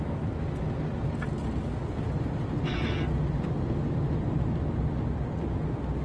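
Steady low engine and tyre rumble inside the cabin of a moving van, with a brief higher pitched sound about three seconds in.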